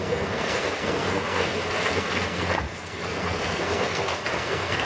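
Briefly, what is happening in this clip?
Building demolition by crane and wrecking ball: the crane's engine running with a steady low hum under continual rattling and crashing of falling masonry and debris.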